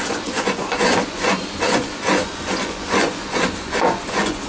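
A screwdriver turning a screw out of the tester's front panel: a run of short scraping, rasping twists, about two a second, with a sharper click about four seconds in and another just before the end.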